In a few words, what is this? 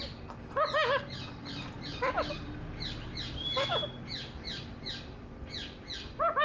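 parakeet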